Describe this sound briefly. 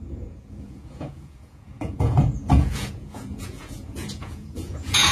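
Kitchen handling sounds: knocks and clatter of pots and utensils.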